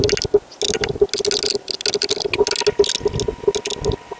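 Quick, irregular run of faint clicks and ticks as the cover screws of an e-bike rear hub motor are tightened, which the repairer takes for the motor's gears meshing and seating back together.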